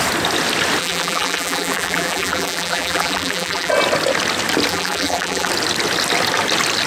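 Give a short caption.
Creek water running.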